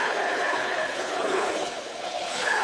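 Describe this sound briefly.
Matterhorn Bobsleds roller coaster car running along its steel track: a continuous rushing clatter of wheels on rail.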